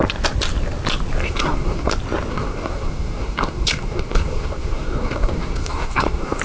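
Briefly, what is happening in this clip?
Close-up eating sounds of a person chewing mouthfuls of boiled egg curry and rice, with many small, irregular mouth clicks and smacks.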